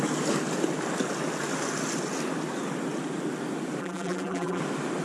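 Ocean surf washing onto the beach: a steady rush of breaking waves.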